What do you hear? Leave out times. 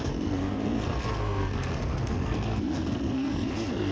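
Fantic XE 300 two-stroke enduro motorcycle engine being ridden hard off-road, its pitch rising and falling over and over as the throttle is opened and closed.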